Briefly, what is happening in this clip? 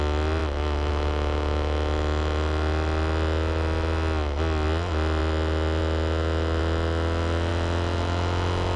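Honda 90 motorcycle's single-cylinder four-stroke engine running hard at speed.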